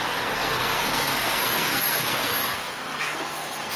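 Street traffic: a motor vehicle's engine and tyres passing close by, easing off about two and a half seconds in.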